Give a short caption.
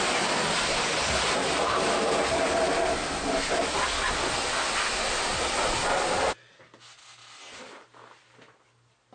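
Steady loud rushing hiss of workshop noise, with light knocks and rattles from hand work.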